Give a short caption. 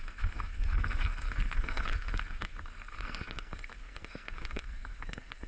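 Santa Cruz Bronson mountain bike rolling fast down a wet dirt trail: tyre hiss on damp soil with dense crackling ticks of grit and small stones. A low wind rumble sits on the helmet-mounted camera.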